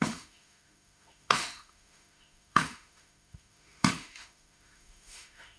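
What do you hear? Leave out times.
A tennis ball struck back and forth with paddles in a rally.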